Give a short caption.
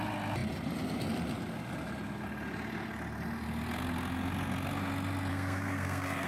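Preet 60 hp tractor's diesel engine running under load while pulling a kraha leveller blade through soil.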